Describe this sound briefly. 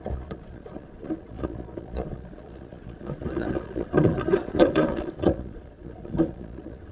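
Sailing yacht under way: a steady rush of water and wind.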